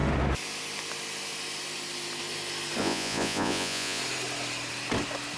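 Low rumble of a moving car heard from inside the cabin, cut off abruptly about half a second in; then a car engine idling with a steady hum, broken by a few sharp knocks around the middle.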